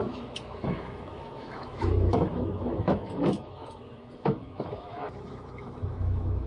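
Gear being handled on a boat deck: a handful of sharp knocks and clicks, with a couple of low dull thumps.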